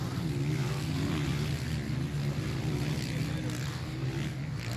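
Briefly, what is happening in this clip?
Several motocross bikes' engines revving hard, the pitch rising and falling again and again as the riders work the throttle over a jump.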